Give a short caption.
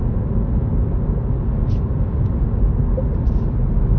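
Road noise inside a moving car's cabin at expressway speed: a steady low rumble of tyres and engine.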